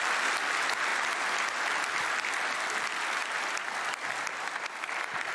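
Audience applauding steadily, easing off slightly near the end.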